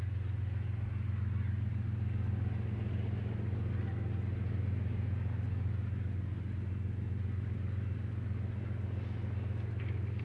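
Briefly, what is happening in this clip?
Diesel locomotives of a BNSF freight train approaching: a steady low engine drone that grows steadily louder.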